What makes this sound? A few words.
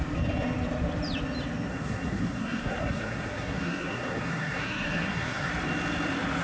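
reversing vehicle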